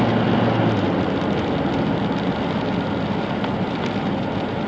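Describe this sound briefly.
A vehicle driving on a dirt road, heard from inside the cab: a steady rumble of tyres on the dirt surface.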